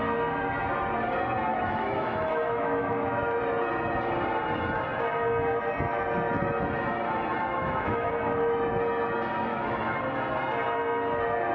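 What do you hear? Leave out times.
The church bells of St Paul's Cathedral ringing a continuous peal, many bells struck one after another in a steady, unbroken stream of overlapping tones.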